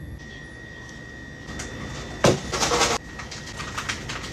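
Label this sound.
slurping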